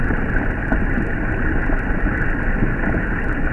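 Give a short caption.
Rain falling on the water of a swimming pool: a steady, even noise with faint scattered ticks of individual drops.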